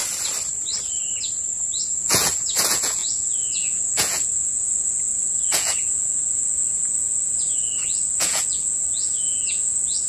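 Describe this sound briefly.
A steady, high-pitched insect drone from the forest.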